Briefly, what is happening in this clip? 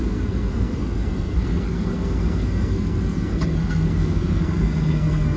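Boeing 737-700's CFM56-7B jet engines running loud in reverse thrust during the landing rollout, heard from inside the cabin.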